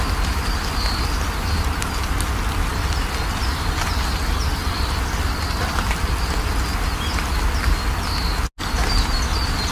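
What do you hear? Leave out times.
Steady bubbling hiss of a pot of chicken boiling on a gas stove.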